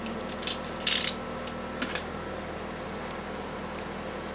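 Plastic shrink wrap on a CD album crinkling in a few short rustles as it is slit with a cutter and peeled open, the longest about a second in.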